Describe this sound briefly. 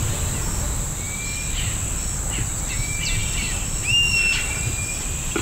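Outdoor field ambience: a steady high-pitched insect drone with a series of short whistled bird chirps scattered through, over a low rumble.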